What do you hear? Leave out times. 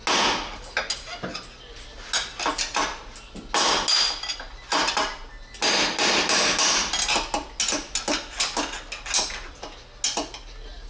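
Hammer striking a steel rod to drive the lower steering head bearing race out of a motorcycle's steering head. The whacks are sharp and metallic, many of them, coming in quick irregular bursts with short pauses between.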